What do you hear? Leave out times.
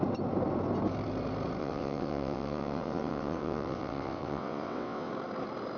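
1976 John Deere 450-C crawler bulldozer's diesel engine running steadily as the machine works, pushing rock and earth along the road. The sound shifts abruptly in level and tone several times.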